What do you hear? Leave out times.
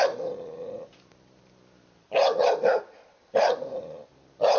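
A young American Staffordshire Terrier play-barking at an older dog: after a short quiet, about ten short, sharp barks in quick clusters of one to three.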